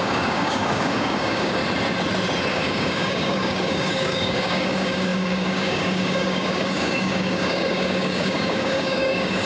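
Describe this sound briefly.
Double-stack intermodal container cars rolling past at speed: a steady rumble and clatter of steel wheels on rail, with a steady hum running through it.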